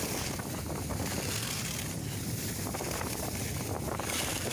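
Wind rumbling steadily over a phone's microphone as a skier runs downhill, with the hiss of skis sliding on packed snow; the hiss grows brighter near the end.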